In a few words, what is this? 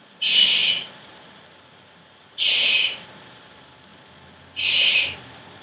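exhalation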